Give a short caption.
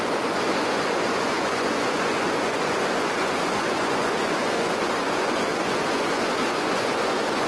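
Large waterfall, a broad sheet of heavy water plunging over a rock ledge into a misty gorge: a loud, steady rushing that never lets up.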